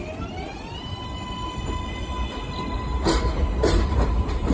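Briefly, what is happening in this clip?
New York City Subway L train pulling out of the station.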